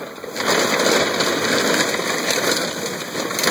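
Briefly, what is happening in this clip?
Plastic vapor barrier sheeting crinkling and rustling as it is pulled and dragged into place.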